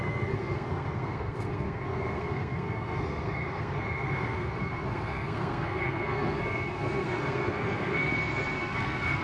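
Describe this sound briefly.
Boeing 747-400's jet engines spooling up to takeoff power and pushing the jumbo jet down the runway on its takeoff roll.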